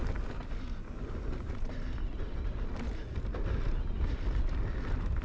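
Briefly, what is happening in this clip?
Mountain bike rolling fast down a dirt trail: tyres on the dirt, with the bike rattling over bumps and wind rumbling on the microphone.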